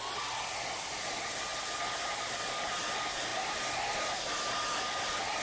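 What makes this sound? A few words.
hot-air blower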